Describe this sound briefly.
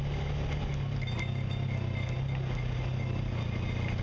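Off-road vehicle's engine running at low, fairly steady revs while crawling a rough trail, with scattered crackles from the tyres over rock and gravel.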